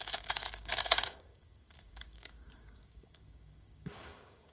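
Plastic 2x2 speed cube, a MoYu RS2M Evo, turned in a quick flurry of clicking turns for about a second, then a few scattered single clicks as it is scrambled. A brief rustle follows about four seconds in.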